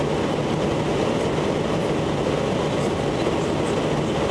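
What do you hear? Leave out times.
Cabin noise of a McDonnell Douglas MD-88 airliner in flight: the steady rumble of its two rear-mounted Pratt & Whitney JT8D turbofan engines and the airflow, with a low steady hum underneath.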